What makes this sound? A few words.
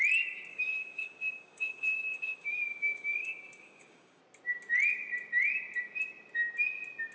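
whistling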